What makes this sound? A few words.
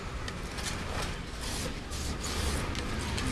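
scraping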